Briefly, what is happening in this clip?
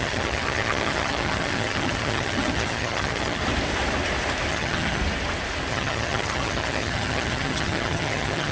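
Steady rain falling.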